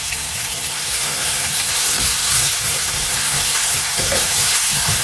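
Chili paste with ginger, garlic and lemongrass sizzling steadily in hot oil in a non-stick frying pan as it is fried until golden, stirred with a wooden spatula.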